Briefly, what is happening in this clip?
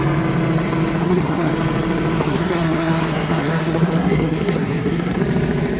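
Helicopter hovering low overhead: steady rotor and engine noise with a thin high turbine whine, its tone sweeping slowly as it shifts position.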